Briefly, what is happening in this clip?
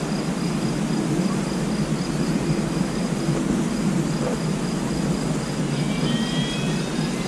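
Insects chirping steadily, a high trill pulsing evenly throughout. A few short gliding calls rise over it.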